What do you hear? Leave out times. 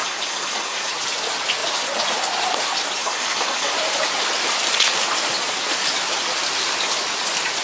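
Rainwater pouring from a black drainpipe and splashing onto grass, a dense crackling splash.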